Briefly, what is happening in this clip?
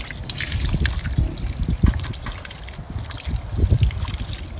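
Water trickling from a hose onto a soaked rug lying on concrete, with the soft low thumps of bare feet treading on the wet rug.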